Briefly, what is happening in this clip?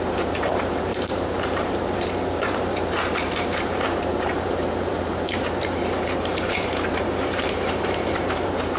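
Close-up eating sounds: fettuccine in a creamy curry sauce being slurped in and chewed, with scattered short wet clicks and smacks.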